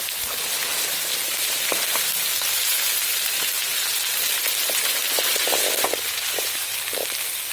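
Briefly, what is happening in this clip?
Boiled chickpeas frying in oil and masala in a metal pan, with a steady sizzle.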